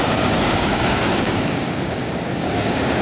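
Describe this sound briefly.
Gulf surf breaking and washing up onto a sandy beach, a steady rushing wash, with wind rumbling on the microphone.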